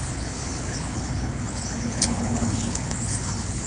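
A motor vehicle running: a steady low rumble with a faint engine tone in the middle, and a few light clicks.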